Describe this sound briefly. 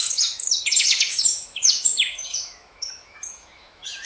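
Several wild Brazilian songbirds singing at once: overlapping phrases of quick chirps and fast trills, with a few short pauses.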